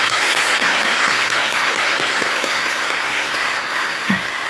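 Audience applauding: many hands clapping in a dense steady patter that thins out near the end.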